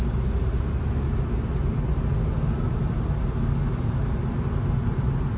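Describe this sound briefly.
Steady low rumble of road and tyre noise heard from inside a car cabin while driving at highway speed.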